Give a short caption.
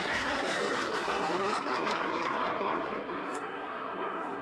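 JASDF F-15J fighter's twin turbofan jet engines as the jet maneuvers overhead.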